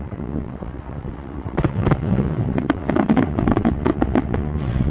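Aerial fireworks going off: low rumbling booms, then from about two seconds in a dense run of sharp crackles and pops lasting a couple of seconds.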